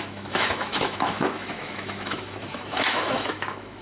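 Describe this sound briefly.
Ready-meal packaging being handled: a cardboard sleeve slid off, and an aluminium foil tray and vacuum-sealed plastic pouch rustling, crinkling and clattering lightly on the table, in scattered sharp clicks. A steady low hum runs underneath.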